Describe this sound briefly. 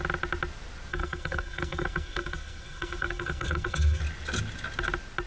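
Boat's outboard motor running steadily in a fast, chopped pattern under a low wind rumble on the microphone.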